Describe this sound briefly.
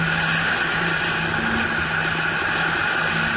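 Water rushing and hissing along the hull of a Schionning G-Force 1500 sailing catamaran moving at speed, with a steady low hum underneath.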